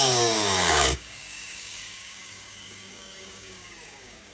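Handheld power tool running hard, its pitch dropping steadily as it bogs under load, then let go about a second in and winding down quietly over the next few seconds.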